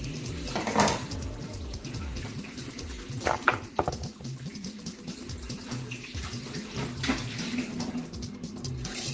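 Kitchen tap running water into a sink, with a few sharp knocks and clinks.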